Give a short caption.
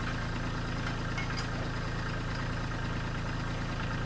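Kubota diesel machinery idling steadily at an even, unchanging speed.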